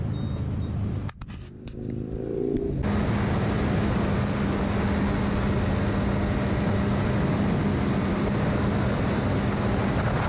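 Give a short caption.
Motorcycle riding at road speed.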